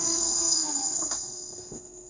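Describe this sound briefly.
Cordless drill-driver backing out the back-cover screws of a CRT television: four runs, each winding up to a steady whine and winding down again.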